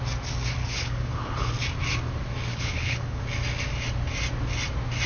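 RazoRock Lupo .95 double-edge safety razor scraping through lathered stubble in short, quick strokes, about three a second, faint, over a steady low hum.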